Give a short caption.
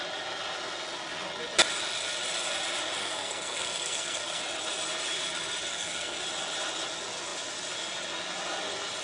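Bicycle rolling along a suspended steel cable on a sky-cycling ride, giving a steady mechanical running noise from its wheels and drive.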